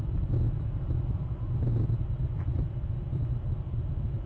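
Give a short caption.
Steady low outdoor rumble with a few faint ticks.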